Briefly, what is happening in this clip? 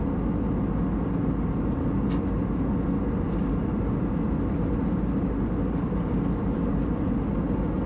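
Steady cabin noise of an Airbus A320neo at cruise: the deep, even rumble of airflow and its CFM LEAP-1A engines, heard from a window seat over the wing, with a few faint clicks.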